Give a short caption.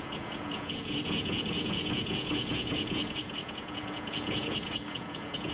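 Metal lathe turning down the outside diameter of a rough cast wheel rim: a steady motor hum under a fast, rhythmic scraping of the cutting tool. The scraping eases off and comes back several times through the cut.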